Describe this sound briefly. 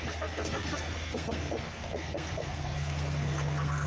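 A small flock of chickens clucking quietly as they forage, with short clucks scattered throughout.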